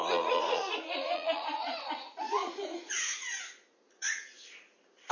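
Baby laughing in a long run of giggles and belly laughs that breaks off about four seconds in, followed by a short laugh and another starting near the end.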